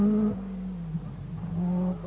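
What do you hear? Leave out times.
Group B rally car engine at high revs.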